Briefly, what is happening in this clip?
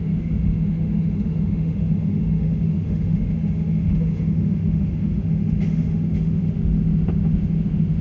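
Steady low drone inside a Boeing 737-900's cabin while it taxis, its CFM56-7B engines at idle together with the hum of the cabin air, with a few faint clicks.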